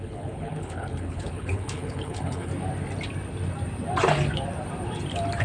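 Water sloshing and splashing in a plastic tub as an otter swims about chasing live fish, with a short voice-like sound about three and a half seconds in.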